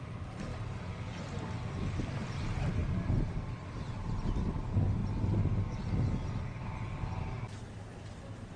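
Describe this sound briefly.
Motor engine running steadily under load with a faint hum above it, and wind buffeting the microphone.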